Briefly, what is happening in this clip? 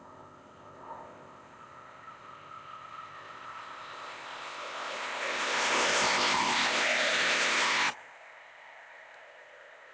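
Electric trains passing at speed on an overhead-wired main line.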